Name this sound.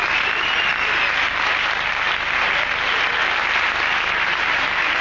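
audience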